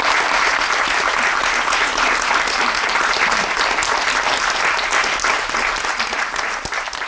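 Audience applauding, a dense clatter of many hands clapping that fades out near the end.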